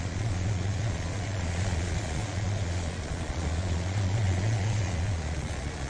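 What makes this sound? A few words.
sea waves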